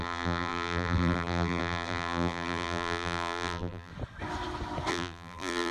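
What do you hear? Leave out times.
Union Pacific 844, a 4-8-4 steam locomotive, blowing its steam whistle, several notes sounding together, as it reaches a grade crossing: short blasts.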